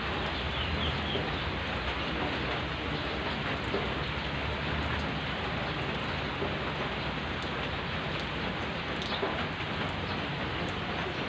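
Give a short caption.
Steady rain falling on a wet gravel road and surrounding foliage, an even, unbroken hiss.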